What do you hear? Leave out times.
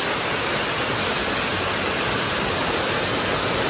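Steady rush of water flowing into and through fish hatchery rearing tanks, an even hiss with no breaks.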